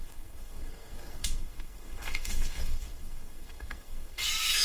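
Small plastic phone-housing parts being handled and fitted, with a few light clicks, then a brief high squeal near the end.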